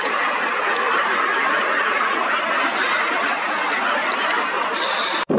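Continuous massed calling of a seabird colony on sea cliffs, a dense cackling din. It cuts off suddenly near the end, and wind buffets the microphone.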